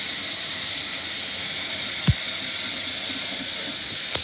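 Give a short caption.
A steady hiss, with a few sharp clicks and knocks scattered through it as a dog gnaws a ham bone on a paper plate.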